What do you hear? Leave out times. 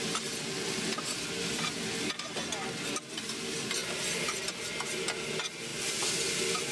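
Fried rice sizzling on a flat steel griddle while a wide metal spatula scrapes and turns it, the blade clicking and grating on the steel over and over.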